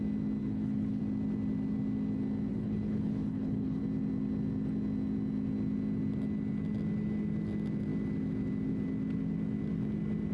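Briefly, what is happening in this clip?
Cabin noise of a Boeing 767-300 in the climb after takeoff: the turbofan engines' steady drone, a strong low hum with a thin, steady high whine above it, heard from a seat beside the engine.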